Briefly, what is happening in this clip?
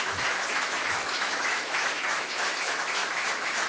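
Audience applause.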